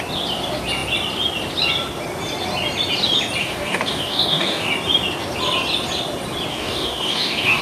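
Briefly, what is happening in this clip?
Several sooty-headed bulbuls calling at once in the trees: a continuous, overlapping run of short high chirps, with fainter lower notes now and then, over a steady outdoor hiss.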